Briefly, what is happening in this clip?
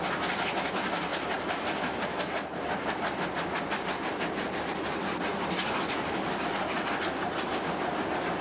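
Victorian Railways R-class 4-6-4 steam locomotive R766 working its train past: a steady running noise from the engine and carriages.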